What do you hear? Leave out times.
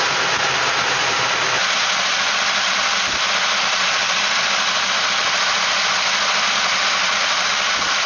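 Metal-working lathe running steadily, turning a PVC cylinder that is being grooved into wheel blanks.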